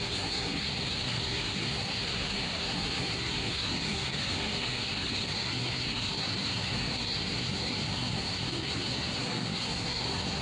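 Four-screw cast stretch film extrusion line running: a steady, unbroken machine noise with a constant hiss and a low hum.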